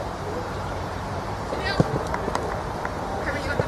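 Shouting voices of players and onlookers on an outdoor football pitch over steady background noise, with one sharp knock about two seconds in.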